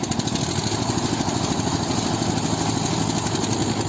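Diesel tractor engines running hard under load, pulling against each other on a taut chain, with a rapid, even throb that holds steady.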